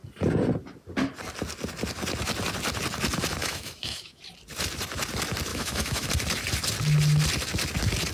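Corn husk on a cooked ear of corn rustling and tearing as it is shaken and worked by hand to slide the cob out: two long spells of dense crackling with a few sharper snaps.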